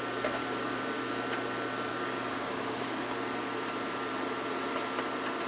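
Sun Ultra 10 workstation's cooling fans running with a steady hum, with a few faint keyboard clicks as 'reset' is typed at the OpenBoot prompt.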